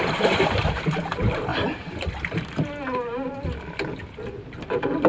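Sea water sloshing against a small wooden outrigger boat, with scattered knocks from the hull and wind on the microphone.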